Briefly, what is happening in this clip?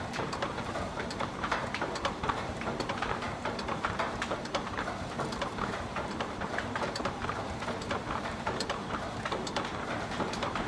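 Industrial milling machine running with a panel fed through under its feed rollers.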